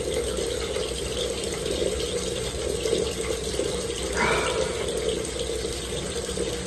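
Bathroom sink tap running steadily into the basin.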